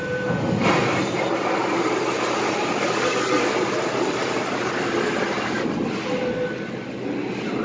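High-pressure water jets from a touch-free car wash gantry spraying over the car, heard from inside the car. The spray noise jumps up sharply about half a second in and eases back near the end.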